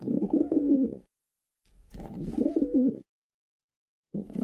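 Pigeons cooing: two rolling coos of about a second each with short silent pauses between them, and a third starting near the end.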